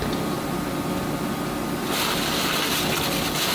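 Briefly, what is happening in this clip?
Hand work on a sailboat's diesel fuel system, bleeding out air and filling the fuel filters. Two light clicks come first.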